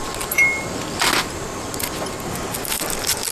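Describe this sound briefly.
Irregular small crisp clicks and snicks of a knife trimming and slicing a fresh vegetable by hand, with pieces dropping into a glass bowl.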